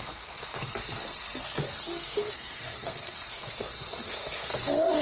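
Wet slime being stirred and squished by hand in a bucket, giving a steady run of small crackling, squishing sounds. Near the end a person gives a short hum.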